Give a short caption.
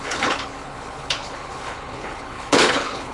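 Golf bag being carried and set down on a concrete garage floor: a few light knocks and clicks.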